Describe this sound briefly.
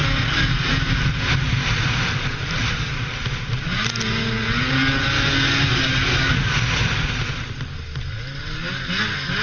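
Lynx Rave RE 850 E-TEC snowmobile's two-stroke twin engine revving up and easing off several times as the sled accelerates and slows along the track.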